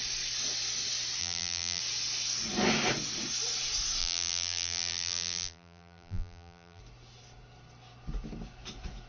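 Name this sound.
hiss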